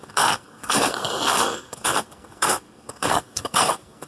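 Footsteps crunching through snow at a walking pace, about six steps.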